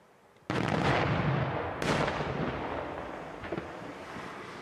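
Daytime aerial fireworks shells bursting: a sudden loud salvo of bangs and crackling starts just under a second in and slowly dies away, with another sharp bang about two seconds in and a smaller one near the end.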